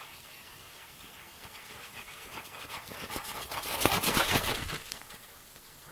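Two dogs, a boxer-type and a blue merle Australian shepherd, galloping through snow. Their paws crunch and thud in quick succession, growing louder as they come near and loudest about four to five seconds in as they pass close by, then fading.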